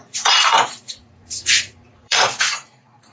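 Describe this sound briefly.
Cut steel plate pieces clanking and clinking against each other, the bench and a cast-iron bench vise as they are handled and set in place.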